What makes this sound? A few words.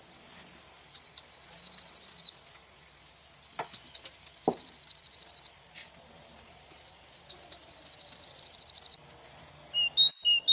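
bird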